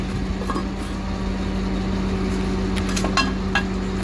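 A slurry tanker rig's engine running with a steady drone, with a few sharp metallic clinks about three seconds in as fittings are handled.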